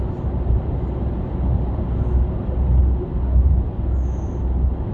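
Steady in-cab drone of a Mercedes-Benz truck's diesel engine and tyre and road noise at highway speed, with a brief high chirp about four and a half seconds in.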